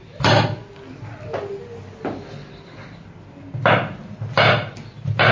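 Kitchen knife slicing button mushrooms, the blade knocking on a wooden cutting board. There is one sharp knock about half a second in, fainter taps after it, then three knocks in quick succession near the end.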